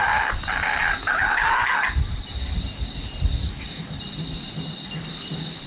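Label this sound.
kookaburra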